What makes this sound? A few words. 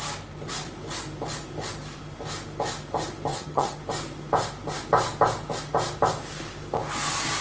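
marker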